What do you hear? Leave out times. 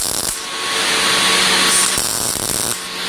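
Two short MIG tack welds on thin 18-gauge sheet steel.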